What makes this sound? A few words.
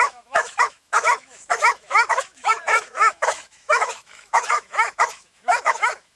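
dog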